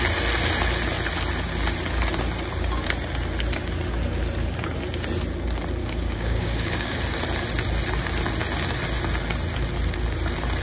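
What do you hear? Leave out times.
Eggs and cheddar sizzling steadily between the hot plates of a closed Cuisinart Griddler contact grill.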